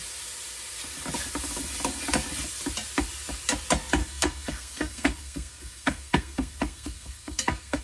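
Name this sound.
frying meat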